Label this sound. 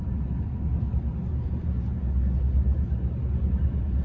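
diesel locomotive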